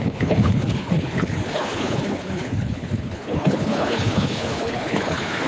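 Wind buffeting the microphone aboard a small fishing boat at sea, a steady low rumble with no engine pitch in it.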